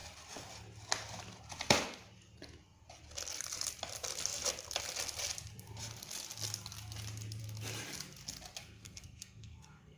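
Foil and plastic packaging of an instant noodle cup crinkling and rustling as the foil lid is peeled off and the foil seasoning sachets are handled, with two sharp crackles in the first two seconds and the crinkling thinning out near the end.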